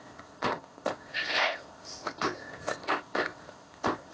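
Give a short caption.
Small mild-steel bolts and washers being picked up and set into a plastic tub of cleaning solution.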